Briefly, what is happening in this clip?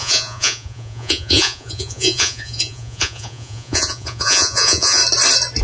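Forks and spoons clinking and scraping against plates in scattered short clinks.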